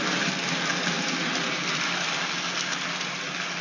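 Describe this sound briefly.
Athearn model locomotive pulling a string of freight cars around an oval of track: a steady rolling noise of wheels on the rails over a constant low hum.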